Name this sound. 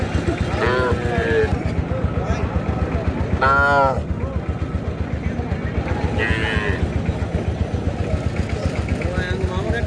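engine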